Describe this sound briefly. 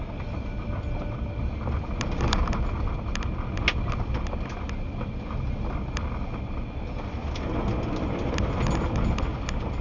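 A car driving on wet roads, heard from a dashcam inside the cabin: a steady rumble of engine and tyres with scattered sharp clicks.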